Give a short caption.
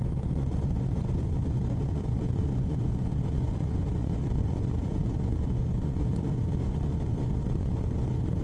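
Passenger aircraft cabin noise in flight: the steady, loud din of the engines and rushing air, deep-heavy, with a few faint constant hums on top.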